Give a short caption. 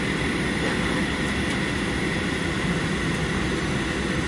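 Steady cabin noise inside a Boeing 737-800 on the ground, its CFM56-7B turbofan engines running at low taxi power: a steady low rumble with a faint high whine.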